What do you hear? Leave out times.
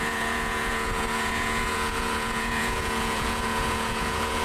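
Yamaha outboard motor driving a speedboat, running at a steady pitch, with the hiss of the wake and spray churning behind the boat.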